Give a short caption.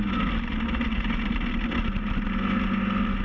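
SSR 110 pit bike's small four-stroke single-cylinder engine running under way.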